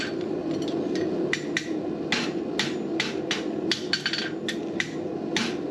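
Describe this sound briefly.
Hand hammer striking a red-hot steel horseshoe on an anvil as the shoe is hot-shaped.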